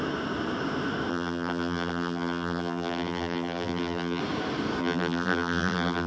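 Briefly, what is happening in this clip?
Daegu Metro Line 2 subway train running at speed through a tunnel, heard from on board: a steady, loud rumble and rush of wheels on rail, with a few faint steady high tones above it.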